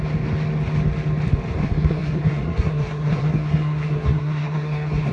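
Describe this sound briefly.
Outboard motor of a small aluminium boat running steadily at speed, a constant low drone under a rushing noise of wind and water.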